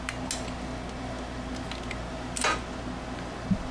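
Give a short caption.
A few light clicks and one louder click-scrape of metal and plastic parts being handled as a Keihin CVK carburetor is worked loose from a motorcycle engine, over a steady low hum.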